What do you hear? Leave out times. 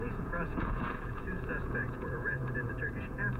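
Dashcam audio from inside a car at highway speed.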